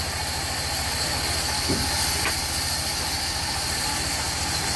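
Sawmill band saw and its drive running steadily, a fast even low throb under a constant high hiss, with a few light knocks.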